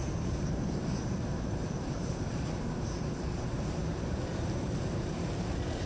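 Motor yacht's engines running steadily as it cruises slowly past, an even low drone with no change in pitch.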